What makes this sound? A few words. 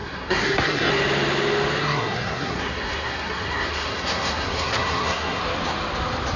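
traffic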